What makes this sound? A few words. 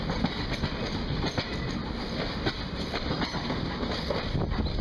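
train wheels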